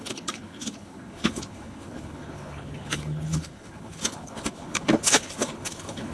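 Kitchen knife tapping and knocking on a plastic cutting board as a potato is sliced into chips, in quick irregular clicks, a few louder ones near the end. A low hum sounds for about a second and a half in the middle.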